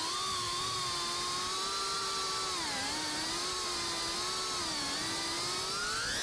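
GEPRC Cinelog 35 FPV cinewhoop's brushless motors whining, their pitch sliding up and down with the throttle over a rush of air. Near the end the whine climbs sharply, then drops away.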